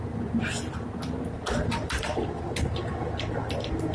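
Computer keyboard keys clicking as text is typed, irregular keystrokes with a few louder ones.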